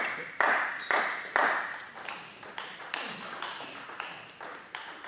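Table tennis rally: the ball clicking sharply off the rackets and table about twice a second, each hit ringing briefly in the hall's echo.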